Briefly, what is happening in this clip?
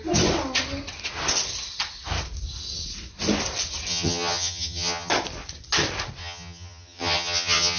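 Short, irregular scratchy strokes and light clicks: a straw hand broom sweeping a carpet, and small cardboard matchboxes being set on end in a row as dominoes.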